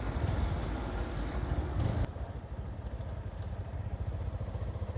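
Motorcycle engine heard from the rider's seat. For the first two seconds it is riding, with rushing wind and road noise. Then there is an abrupt change to a steady low putter as the bike rolls slowly at low revs.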